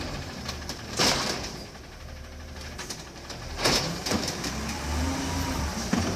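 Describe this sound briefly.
Autocar garbage truck with an Amrep automated side-loader arm picking up carts.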